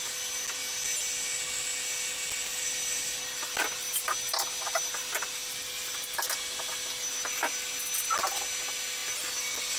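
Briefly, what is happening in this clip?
Metal bar clamps and aluminium bars being set down and tightened on a wooden mould: scattered clicks and knocks over a steady hum.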